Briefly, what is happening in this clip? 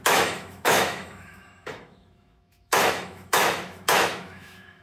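Hammer blows on the steel rear-axle and suspension hardware of a 1960 GMC truck, to knock a stuck part loose.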